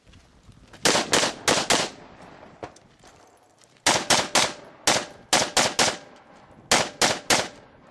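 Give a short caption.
AR-15-style carbine fired semi-automatically in quick strings.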